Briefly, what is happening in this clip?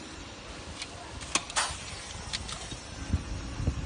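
Aluminium ladder rails and rungs knocking against the steel clamping fixture as they are set in, a handful of sharp metallic clicks over a steady workshop hum.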